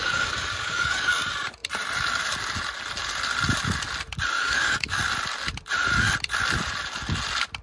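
Electric drive motor and gearbox of a remote-control Swaraj 855 model tractor whirring and rattling under load as it strains to pull a soil-laden trolley through sand. The whine cuts out briefly about six times. Only one rear wheel is driving, which the owner puts down to a loose wheel nut on the other side.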